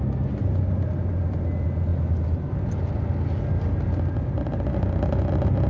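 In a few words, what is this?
bus engine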